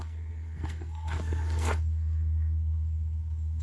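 A few footsteps and light knocks in the first two seconds, over a steady low hum.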